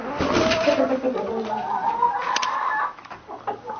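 Domestic chickens clucking in a series of drawn-out calls that fade out about three seconds in.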